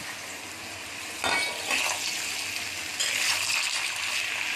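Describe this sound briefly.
Raw potato pieces sizzling in hot mustard oil in a kadhai, stirred and scraped with a metal spatula.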